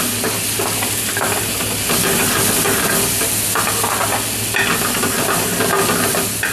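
Chicken slices and sauce sizzling in a hot metal frying pan while a metal ladle stirs them, with the ladle scraping and clicking against the pan several times. A steady low hum runs underneath.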